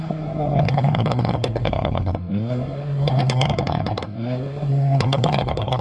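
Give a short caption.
Mercedes-Benz A250 (W176) 2.0-litre turbocharged four-cylinder with a Fi valved aftermarket exhaust, revved hard in a series of about ten quick blips. Each rises and falls in pitch, with crackling pops on the overrun between them.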